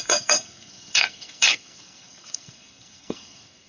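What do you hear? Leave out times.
Metal spatula scraping and clinking against a metal kadhai as chopped onions and chillies are stirred in hot oil, with a faint sizzle between strokes.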